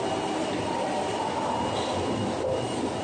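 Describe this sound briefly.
Shopping-centre hall ambience: a steady even hum with a thin high whine running through it, and a faint murmur of distant activity. There are two dull thumps.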